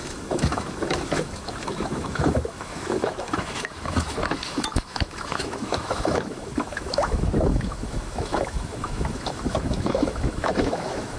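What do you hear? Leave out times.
Wind buffeting the microphone over choppy water slapping and knocking against a small boat's hull, with irregular splashes and thuds.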